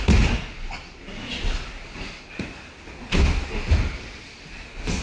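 Bodies thudding and shifting on foam grappling mats during a roll, with a heavy thump just after the start and more thumps about three and a half and four seconds in.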